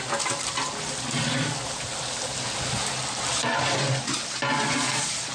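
Raw mutton pieces dropping into a large pot of hot oil and masala and sizzling as they fry, while a metal ladle stirs. A few sharp knocks from the ladle against the pot come in the second half.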